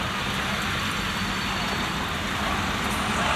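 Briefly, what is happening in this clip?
City street traffic.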